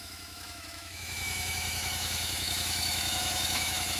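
Side-by-side's engine idling with a steady low pulse. About a second in, a Warn Axon 35 electric winch starts up with a steady whine and gear noise, winding its new wire rope in under tension to stretch it before first use.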